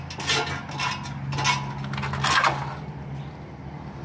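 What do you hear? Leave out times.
Irregular knocks and clattering of bamboo poles and metal pipes, some in quick runs, as dogs step over and nudge them, with a low steady hum underneath.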